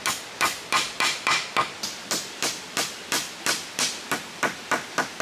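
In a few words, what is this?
hammering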